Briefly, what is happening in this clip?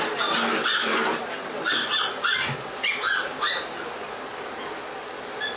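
Doberman Pinscher puppies yipping and barking as they play.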